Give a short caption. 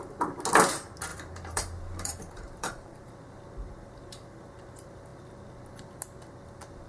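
Small metal lock parts and tools clicking and clinking as an Ace A527 padlock is taken apart by hand. The clicks are light and scattered.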